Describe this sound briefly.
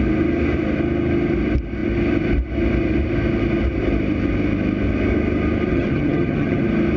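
Jet boat's engine running steadily at speed, a constant drone over rushing water and air, dipping briefly a few times.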